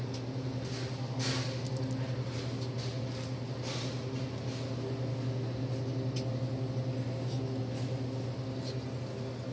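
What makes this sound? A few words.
machine hum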